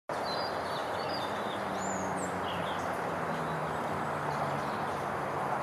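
Woodland birds chirping, a few short high calls mostly in the first half, over a steady rushing background noise.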